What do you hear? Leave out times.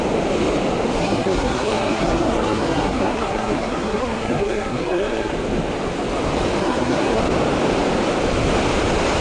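Ocean waves crashing and washing along the shore, driven by a strong wind, with wind rumbling on the microphone. The surf swells and eases gently throughout.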